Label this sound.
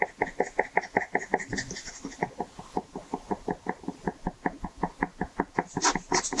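ballpoint pen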